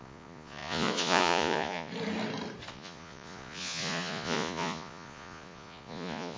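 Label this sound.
cat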